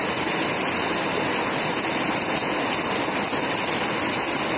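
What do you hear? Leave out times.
Heavy typhoon rain falling steadily, a constant rushing hiss of water.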